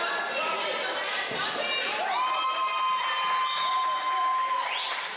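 A crowd of spectators, many of them children, cheering and shouting. One high-pitched voice holds a long shout from about two to four and a half seconds in, and a shriek rises in pitch right after it.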